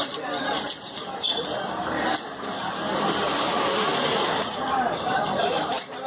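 People talking, overlapping voices of chatter with no clear words, and one brief sharp click about one and a half seconds in.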